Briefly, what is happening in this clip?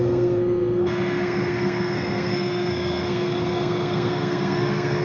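Wood lathe and dust collector running with a steady hum while a turning tool cuts a spinning wooden dowel.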